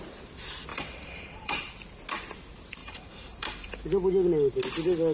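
Five sharp knocks or chopping strikes at uneven intervals, over a steady high insect trill. A voice murmurs faintly near the end.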